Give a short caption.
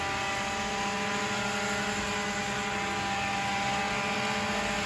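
Steady machine drone of a running motor, holding several constant pitches over an even hiss.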